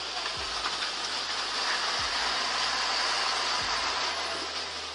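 Heavy tanker truck's diesel engine running steadily as the tractor-trailer manoeuvres at low speed, with a broad steady noise over it.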